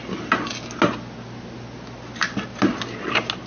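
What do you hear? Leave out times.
Silicone spatula stirring thick cornmeal porridge in a stainless steel pot, making faint, irregular scrapes and taps against the pot.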